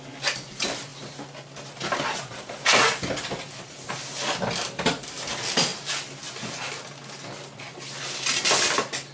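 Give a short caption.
Cardboard box being opened by hand: the flaps are pulled open and the box is handled and tipped over, giving irregular rustling, scraping and knocking.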